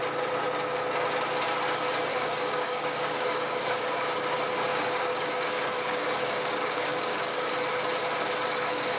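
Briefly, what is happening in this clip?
Bridgeport milling machine cutting metal with a 3/4-inch end mill.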